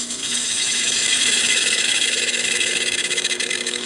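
De'Longhi Magnifica espresso machine's wand discharging into a stainless steel pitcher of water: a loud, steady hiss with the machine's pump humming underneath.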